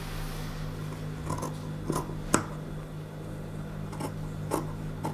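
Paper pattern pieces being handled and worked on a table: several faint, scattered taps and rustles over a steady low hum.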